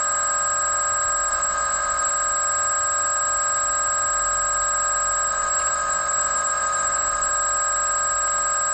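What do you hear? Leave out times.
Multiplex FunCub's electric motor and propeller whining as the floatplane taxis on the water after landing.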